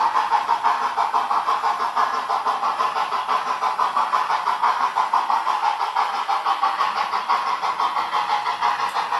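Steam-exhaust chuffs from the DCC sound decoder of a ROCO HO-scale USATC S160 steam locomotive model, coming through its small onboard loudspeaker. The chuffs keep a steady rhythm of about four a second.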